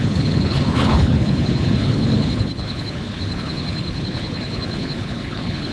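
Night ambience: an insect, cricket-like, trilling steadily in a high, fast pulse, over a low rumble that drops away about two and a half seconds in.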